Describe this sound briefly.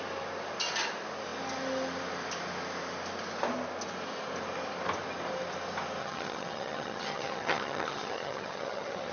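Hyundai 180LC-7 crawler excavator working a demolition grapple: its diesel engine runs steadily under load with a higher whine that comes and goes. Several sharp knocks break in.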